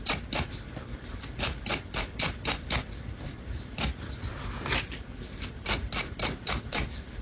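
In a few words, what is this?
brushing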